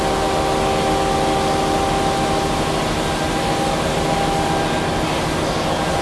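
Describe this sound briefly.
Mercedes-Benz O530 Citaro city bus driving at a steady speed, heard from inside: an even rumble with a steady whine from the drivetrain.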